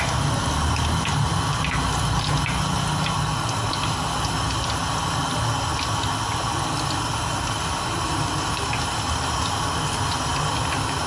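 Pakoras of gram-flour batter deep-frying in hot oil on high heat: a steady sizzle and bubbling, with scattered small pops and crackles as fresh batter is dropped in by hand.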